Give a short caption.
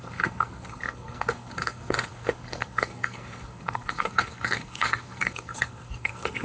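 Raccoons, a mother and her young, crunching and chewing dry pet-food kibble at close range: a steady run of small crisp crunches.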